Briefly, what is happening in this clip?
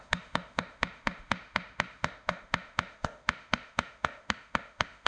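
Stiff hand brush scrubbing sand and residue off the fins of a freshly cast aluminium motorcycle cylinder head.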